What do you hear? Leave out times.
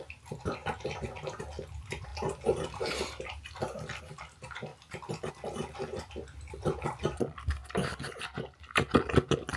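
French bulldog eating stewed homemade food from a ceramic bowl: quick wet lapping, smacking and chewing, with short pauses.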